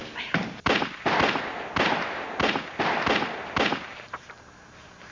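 A string of six sharp gunshots, spaced about half a second to two-thirds of a second apart, each with a brief ring-out.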